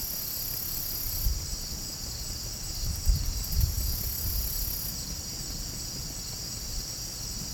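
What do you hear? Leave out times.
Crickets chirping steadily in a continuous high trill. Low rumbles come and go under it.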